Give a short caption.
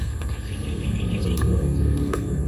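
Metal scissor tip working in the slot of a plastic clock battery cover.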